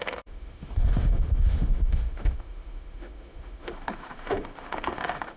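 Handling noise on the camera's microphone: a second or two of loud low rumbling thumps, then scattered rustles and light clicks.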